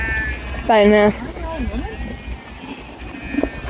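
Sheep bleating: one loud quavering bleat about a second in, with fainter bleats around it.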